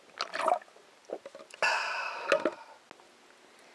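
Drinking from a plastic bottle: a short cluster of gulps and swallows, then a brief rush of breath-like noise with one sharp click in the middle of it.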